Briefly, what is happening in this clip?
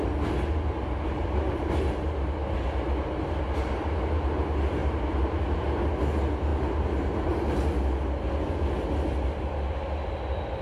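Running sound inside a Hankyu 5300 series resistance-control commuter car travelling through a subway tunnel.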